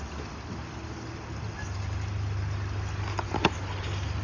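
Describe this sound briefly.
Paper-back picture book being handled and its page turned.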